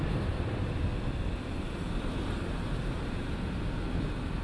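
Steady wind rush over the microphone with the low rumble of a motorcycle and its tyres on the road, riding at speed.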